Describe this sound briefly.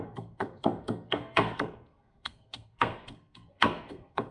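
Pestle pounding garlic and shallots in a mortar into a coarse spice paste.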